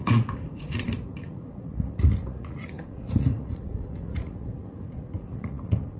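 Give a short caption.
Scattered light clicks and taps of hands handling connecting wires and a small MP3 Bluetooth player module, over a faint steady low hum.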